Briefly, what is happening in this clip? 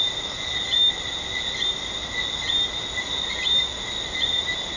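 Night chorus of treefrogs.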